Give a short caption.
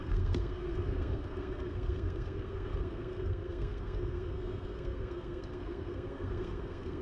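Wind rushing over the microphone of a bicycle rider in motion on a Dahon Mu D10 folding bike, over a steady rolling hum from the tyres on the paved bike lane.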